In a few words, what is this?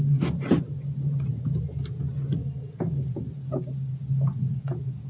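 fishing line spool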